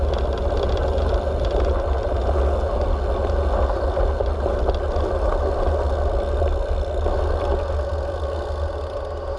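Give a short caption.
Wind buffeting the camera microphone and mountain-bike tyres rumbling over a gravel road at speed, with small rattles and clicks from the bike.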